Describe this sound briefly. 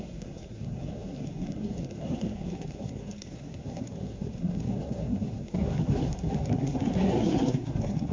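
Gusty wind buffeting the microphone.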